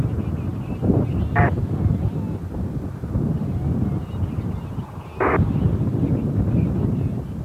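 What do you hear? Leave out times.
Wind rumbling on an outdoor microphone: an uneven low noise.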